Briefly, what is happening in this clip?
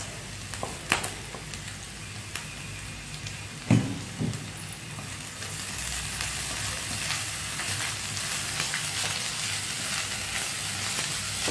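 Oil sizzling in a wok as semi-pounded anchovies are stir-fried with onion and chilies.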